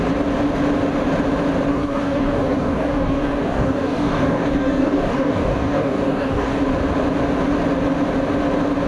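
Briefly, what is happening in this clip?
Walking dragline's machinery running with a steady, unchanging drone and a strong low hum as the machine walks on its cam-driven walking shoes.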